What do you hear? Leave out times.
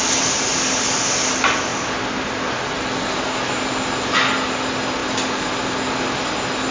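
Steady running noise and low hum of a PRINZ PC120 automatic lumber-package cross-cutting line as a stacked timber package is fed along its roller conveyor.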